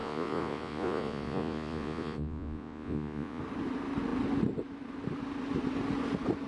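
Heavy wind buffeting the microphone over an Isuzu Giga truck's diesel engine running. A steady hum comes in about three seconds in.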